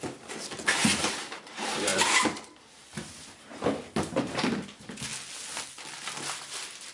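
Cardboard box and packaging being handled: irregular rustling and scraping of cardboard flaps, light knocks, and the crinkle of plastic-wrapped parts.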